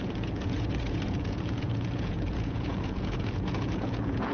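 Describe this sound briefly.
Car driving on a wet road in rain, heard from inside the cabin: a steady engine hum under the hiss of tyres on wet asphalt and rain on the car.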